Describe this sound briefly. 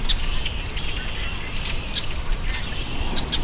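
Many small birds chirping continuously in short, high chirps over a steady low rumble.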